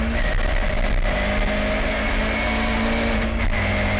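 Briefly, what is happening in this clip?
Connaught Warrior 2.4 engine of a 1979 Ford Escort Mk2 rally car at full throttle, heard very loud from inside the cabin on a gravel stage.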